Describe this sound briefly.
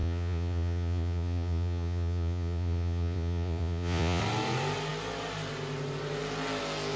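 Two square-body pickup trucks launch side by side at a dirt drag race, their engines revving hard at full throttle with the pitch climbing.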